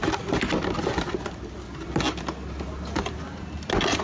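Cardboard cake box being handled and opened by hand: a few short taps and clicks of the box and its flaps, the sharpest near the end.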